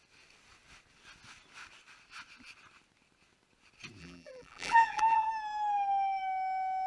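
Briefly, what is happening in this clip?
A dog left home alone howling.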